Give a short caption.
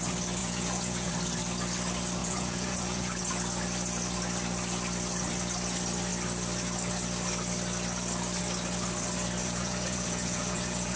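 Small aquarium filter running: a steady motor hum under a constant trickle of water.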